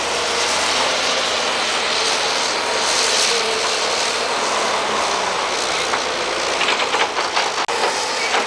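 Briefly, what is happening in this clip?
Zoomlion ZE210E crawler excavator's diesel engine running under load while it digs and swings wet mud, with scattered metallic clanks and knocks from the bucket and boom.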